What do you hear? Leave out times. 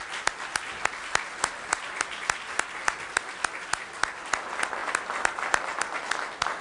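An audience applauding: dense, steady clapping.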